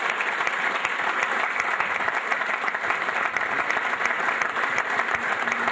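Audience applauding steadily: many hands clapping together in a large hall.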